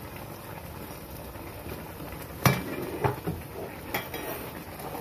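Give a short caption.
Wooden spoon stirring sweet rice in a metal pot.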